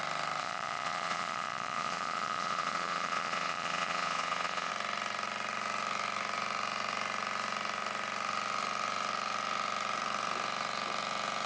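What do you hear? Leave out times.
Mamod SE2A toy steam engine running steadily on steam, its single oscillating cylinder working away with a hiss of escaping steam. The piston is worn and, by the owner's account, loses steam.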